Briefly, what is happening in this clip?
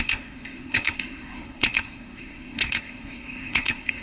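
Paintball markers firing.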